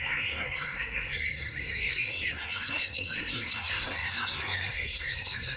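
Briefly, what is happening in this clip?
Several caged white-rumped shamas (murai batu) singing at once, a dense, overlapping stream of rapid chirps and short whistles with no pause.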